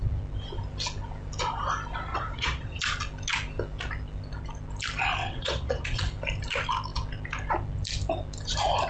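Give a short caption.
Close-up mouth sounds of a person eating instant noodles and roast chicken: wet chewing and smacking.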